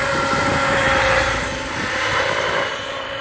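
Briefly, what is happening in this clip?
Align T-Rex 700 Pro electric RC helicopter flying, a steady motor and rotor whine whose loudness swells and fades several times as it passes back and forth through figure eights before coming down to land.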